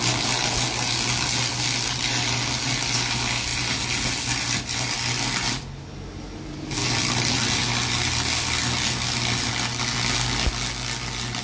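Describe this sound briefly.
Stick (arc) welding: the electrode's arc running in a steady hiss with a low hum under it as a bead is laid around the galvanized steel end of an exhaust resonator.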